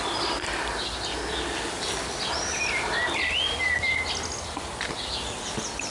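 Songbirds singing in a garden: scattered chirps and short whistled notes, with a brighter rising-and-falling call about two and a half seconds in, over a steady low rumble.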